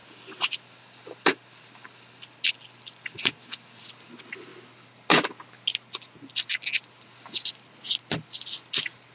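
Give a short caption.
Hands working cardstock and double-sided sticky strip tape: scattered light taps, clicks and short scrapes and rustles as the tape is laid on and pressed down, over a faint steady low hum.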